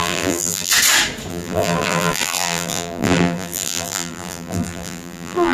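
Packing tape being pulled off its roll in several short rasping bursts, with a sharp knock a little past two and a half seconds in.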